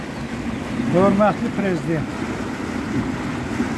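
Steady rush of water churning through a concrete irrigation canal. A voice speaks briefly about a second in.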